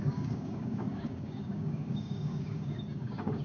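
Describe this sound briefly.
Miniature-railway passenger train running slowly round a curve: a steady low rumble of the locomotive and coaches on the track, with voices in the background.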